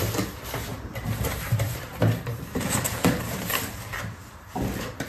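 Cardboard box being opened by hand: flaps folded back and a cardboard insert lifted out, giving irregular rustling and scraping with a few light knocks.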